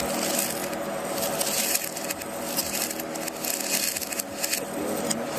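Roasted sago pearls (sabudana) pouring from a plate into a plastic mixer-grinder jar, a continuous dense rattle of small hard beads hitting the plastic.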